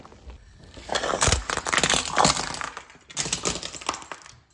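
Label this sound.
objects crushed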